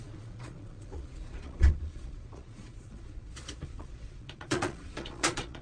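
Steady low electrical hum with scattered knocks and clicks from handling at an X-ray table; a loud thump about one and a half seconds in, a few sharper clicks later, and a brief high beep near the end.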